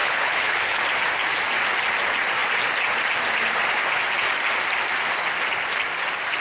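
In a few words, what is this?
applause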